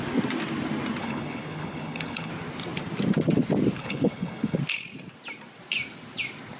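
Quick-release plate being handled and fitted into the pan/tilt head's clamp on a camera slider: light clicks, then a cluster of knocks and rattles about halfway through and a sharp snap just after. From then on a bird chirps repeatedly in short calls that fall in pitch, over a low steady hum in the first half.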